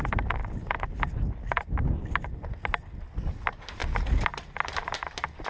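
Running footsteps crunching through dry leaves and twigs, with irregular clicks and rattles of gear, over a low rumble.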